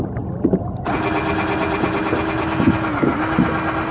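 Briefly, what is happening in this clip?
Cordless drill driving a Drill Paddle kayak propeller: a steady motor whine at one pitch.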